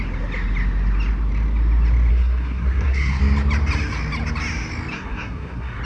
Halesworth market town; sounds of summer through the attic skylight - Roosting rooks flock high above and swifts scream as dusk falls
The darkening evening. Rooks fly back to their roost in flocks of hundreds, maybe thousands. The town gradually quietens after a unusually hummy vehicle (maybe agricultural) passes slowly into the distance.
East of England, England, United Kingdom, 18 July 2021